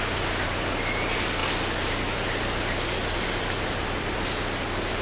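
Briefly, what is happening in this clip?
A steady, high-pitched chorus of rainforest insects. It holds two unbroken tones and does not vary.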